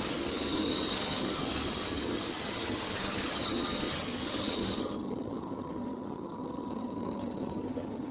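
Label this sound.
bench grinder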